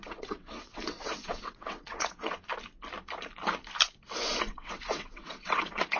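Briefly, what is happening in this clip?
Close-miked mouth sounds of a person chewing spicy braised seafood: a quick, irregular run of short clicks and smacks.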